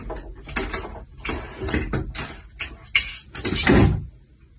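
A cat's claws scrabbling and scraping against a wooden door as it clings and climbs, a quick irregular run of scratchy scuffs. About four seconds in comes a louder thump as it drops to the floor.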